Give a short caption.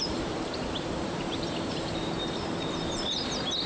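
Outdoor ambience.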